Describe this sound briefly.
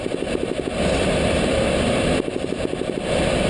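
Engine and propeller of a single-engine light aircraft droning steadily, heard from inside the cockpit during the climb after takeoff.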